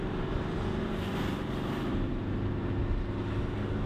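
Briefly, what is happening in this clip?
Minibus engine running steadily with road noise, heard from inside the cabin while driving: a constant low hum.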